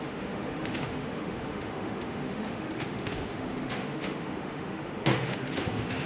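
Scissors snipping through a plastic courier mailer, with the plastic crinkling. About five seconds in, a sudden loud crackle and rustling as the cut strip of the bag is pulled away.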